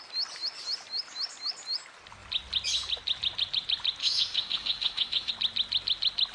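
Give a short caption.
Rapid-fire 'tembakan' calls of small cici songbirds (ciblek, ciwah and cigun).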